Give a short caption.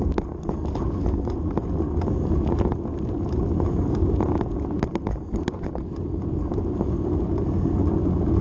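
Steady wind rush and rumble from riding a small open vehicle over asphalt.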